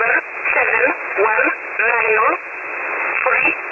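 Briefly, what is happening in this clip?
Shortwave number station E11 heard through a radio receiver.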